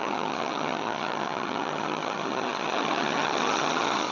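Surf washing in over the shallows of a sandy beach: a steady rush of water that swells a little about three seconds in.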